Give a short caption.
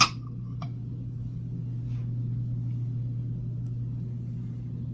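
A steady low hum.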